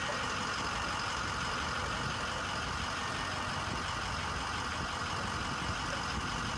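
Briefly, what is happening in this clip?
A motor engine idling steadily, with no change in pitch or level.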